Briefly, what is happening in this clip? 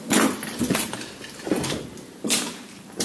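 Irregular footsteps and scuffs on a tiled floor and stairs, with a few sharper knocks and thuds among them.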